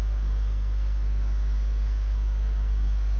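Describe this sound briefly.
A steady low hum.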